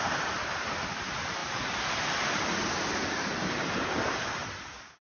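Tsunami floodwater rushing and churning through a street, a steady wash of water noise mixed with wind on the microphone, fading out near the end.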